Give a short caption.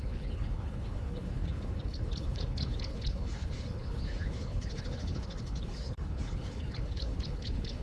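Wild birds calling in the bush.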